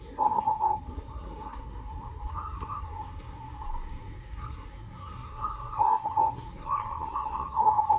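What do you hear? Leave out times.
Zebra dove (perkutut) singing.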